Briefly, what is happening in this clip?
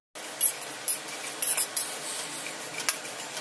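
Metal spatula scraping and tapping in a steel kadai as dried Bombay duck pieces are dry-roasted and stirred, the dry pieces rattling.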